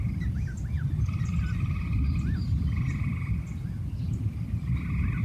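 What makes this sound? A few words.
frogs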